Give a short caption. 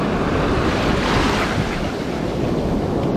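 Surf washing up the beach and foaming around the feet in the shallows, a continuous rushing that swells and eases, with wind rumbling on the microphone.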